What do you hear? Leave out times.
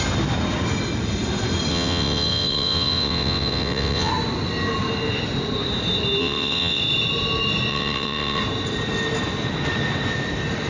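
Norfolk Southern freight train rolling past: a steady rumble of the cars, with wheels squealing in thin high tones that keep starting, stopping and shifting in pitch.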